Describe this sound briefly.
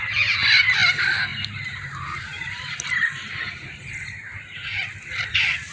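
Wild parrots calling, many short calls in quick succession.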